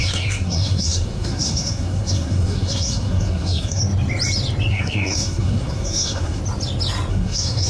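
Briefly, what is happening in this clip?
Small birds chirping faintly.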